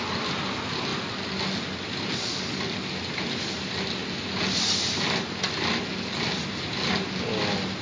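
Steady rushing background noise with a low hum under it, with a few faint clicks.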